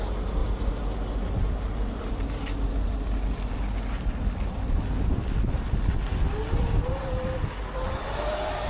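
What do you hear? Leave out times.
Wind buffeting the microphone on an electric unicycle riding at speed.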